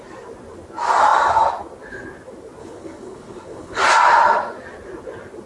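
A woman breathing hard with the effort of dumbbell sit-ups: three short breaths about three seconds apart, the first faint.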